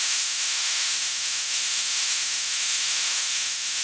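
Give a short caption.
Sliced pork and Japanese green onion sizzling steadily in hot oil in a frying pan, with a couple of faint taps as chopsticks turn the meat.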